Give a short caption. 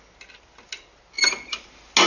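Screwdriver and fingers working screws and wire connectors on the metal chassis of an Océ PlotWave 300 scanner: scattered sharp clicks and taps in small clusters, several with a brief metallic ring.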